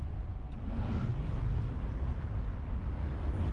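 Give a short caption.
Roadside traffic: cars going past one after another, engines and tyres swelling and fading.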